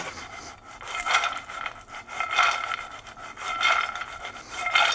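Oil-coated almonds sliding and rattling across a frying pan as they are tossed. There are four swishing, scraping strokes, about a second and a quarter apart.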